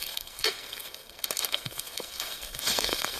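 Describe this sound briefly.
Dry twigs snapping and crackling as they are broken by hand from a dead branch.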